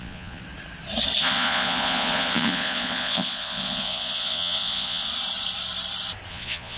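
Garden hose spray nozzle filling a plastic bucket with water, a steady hissing spray that starts about a second in and cuts off near the end. Two knocks sound partway through.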